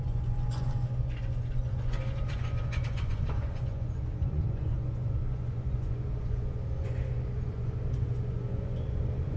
Binckhorst, Laak, The Netherlands - Cranes and ship
Cranes uploading gravel to a ship, harbour ambience, various workshops and vehicles on the background.
4 track (AB+XY) recording (dpa4060 + AT8022 into Roland R-44).
Binckhorst Mapping Project.